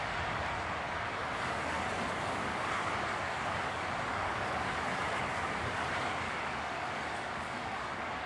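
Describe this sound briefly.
Steady drone of idling vehicle engines.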